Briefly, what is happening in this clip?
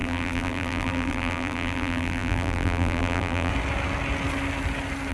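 A bicycle ridden at speed: continuous wind and rolling noise, with one steady low hum at an unchanging pitch throughout.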